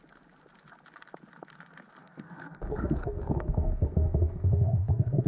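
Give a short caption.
Underwater reef sound with faint scattered clicks.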